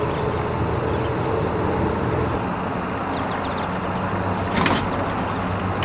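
A screen door knocks once as it is pushed open, about four and a half seconds in, over a steady low hum, with a few faint high chirps.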